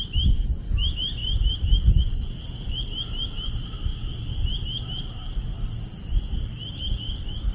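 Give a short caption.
Outdoor ambience.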